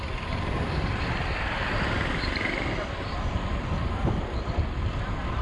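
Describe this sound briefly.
Wind buffeting the microphone of a camera on a moving road bicycle, mixed with tyre and road noise: a steady low rush that holds even throughout.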